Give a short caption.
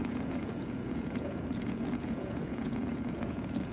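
GE dishwasher running through its cycle: water spraying and sloshing inside the tub, with a faint steady whine.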